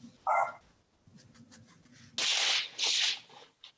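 A canvas board being slid and handled on a paper-covered table: two scraping rustles, each about half a second long, in the second half. About half a second in there is a brief sharp sound, about as loud as the rustles.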